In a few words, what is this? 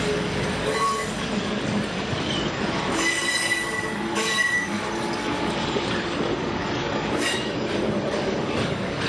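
train wheels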